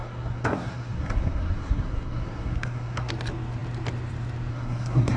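Scattered light clicks and rattles of jump-starter cables and clamps being handled, over a steady low hum that stops near the end.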